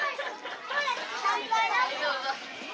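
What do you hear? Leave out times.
Many children and adults chattering and calling out at once, with high children's voices prominent.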